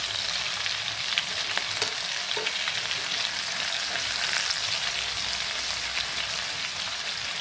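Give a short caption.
Minced snake-meat patties frying in hot oil in a pan: a steady sizzle, with a few light clicks.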